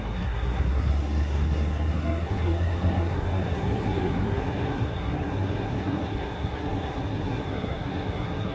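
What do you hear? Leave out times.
City street traffic.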